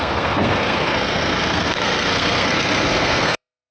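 City street traffic noise, a steady hum with two brief knocks, the first about half a second in and the second near two seconds. The sound cuts off abruptly shortly before the end.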